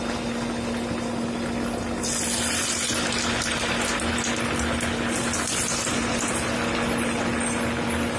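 Vada batter deep-frying in hot oil in a kadai, sizzling steadily. About two seconds in, the sizzle grows louder with crackling pops, then eases back to a steady sizzle.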